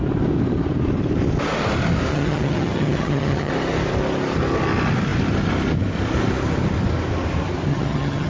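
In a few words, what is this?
engine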